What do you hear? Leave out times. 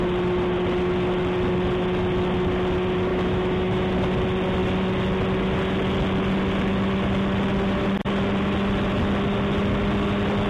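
Honda CBR600RR's inline-four engine running at a steady cruise, its note climbing slowly as the bike gently gains speed, over a loud constant rush of wind and road noise.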